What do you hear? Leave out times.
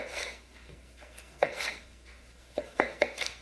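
Chef's knife slicing a Roma tomato thinly on a wooden cutting board: a handful of irregularly spaced knocks as the blade comes through onto the board.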